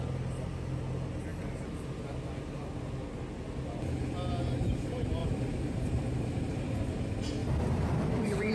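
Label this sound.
street traffic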